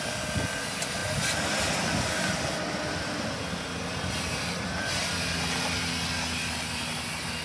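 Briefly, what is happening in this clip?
Ford Ranger pickup's engine running at low speed as it is driven across gravel, with a steady low hum and a broad hiss of tyre noise.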